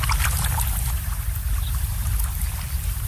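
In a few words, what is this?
water lapping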